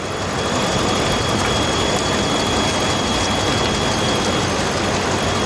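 A 2013 Ram 1500 pickup's engine idling steadily, with a thin, steady high whine over it that fades near the end. The mechanic takes the whine for the alternator whistling as it charges.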